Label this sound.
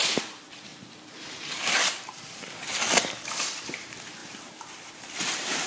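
tissue paper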